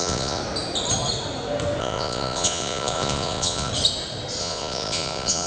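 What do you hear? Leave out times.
Live court sound of a basketball game in an echoing gym: the ball bouncing on the hardwood, short squeaks of sneakers on the floor, and the chatter of voices from the crowd and players.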